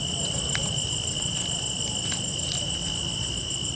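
Night insects, crickets among them, trilling steadily at several high pitches over a low rumble, with a few faint clicks.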